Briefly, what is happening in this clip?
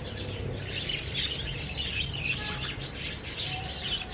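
Caged budgerigars chirping and chattering continuously in quick, high twitters.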